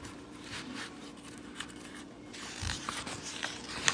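A page of a large paper picture book being turned: paper rustling and sliding, busiest in the last two seconds, with a low thump about two and a half seconds in.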